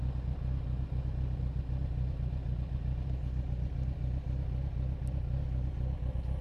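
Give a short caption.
Motorcycle engine idling and running at walking pace, a steady low beat with no revving.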